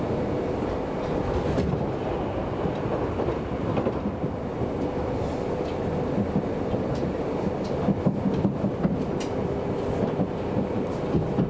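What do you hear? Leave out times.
Electric commuter train running on the Kintetsu Minami-Osaka Line, heard from inside the car.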